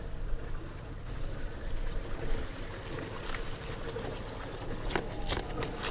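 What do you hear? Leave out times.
Sailboat's engine running steadily while motoring in calm water.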